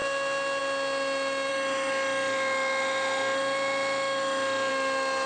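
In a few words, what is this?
electric planer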